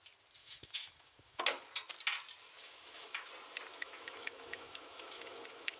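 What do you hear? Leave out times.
Trailer tongue jack being hand-cranked down to lower the front of the trailer.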